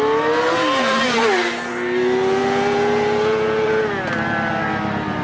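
Sport motorcycle engine accelerating hard through the gears, its pitch climbing and dropping sharply at gear changes about a second in and again near three and a half seconds in.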